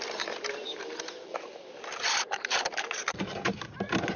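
A fog light wiring harness in corrugated plastic loom is dragged up through the dashboard. It rattles and scrapes against the plastic and metal in a run of small clicks, with a louder rustle a little past halfway.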